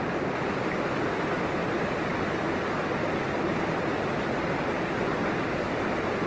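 Waterfall and stream, an even rush of water flowing over rocks. There are no separate splashes or other events.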